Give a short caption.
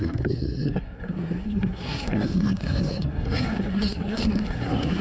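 Wind on the microphone and water against a small boat's hull, with scattered mechanical clicks from the spinning reel while the jig is snagged on rock.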